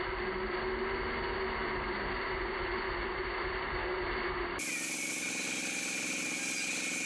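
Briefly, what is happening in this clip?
Vertical band saw running steadily and cutting acacia wood: a constant motor hum with a held whine.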